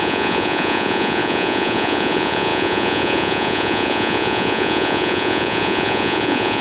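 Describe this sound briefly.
Steady machine hum, a motor running without change.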